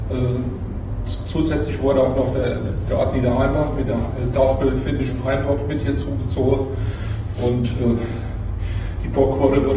niederheimbach: burg sooneck - sooneck castle tour 1
guided tour through sooneck castle(1), atrium, guide (out of breath) begins his explanations of the castle's history
the city, the country & me: october 17, 2010